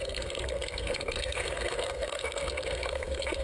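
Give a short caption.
Continuous rattling and jolting of a hardtail mountain bike and its handlebar-mounted action camera riding rough dirt singletrack, with tyres on dirt and stones and wind rumbling on the microphone.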